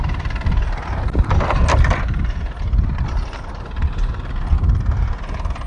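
Four-wheeler engine running as it tows a roping dummy across deep arena dirt, mixed with the hoofbeats of a horse running close behind.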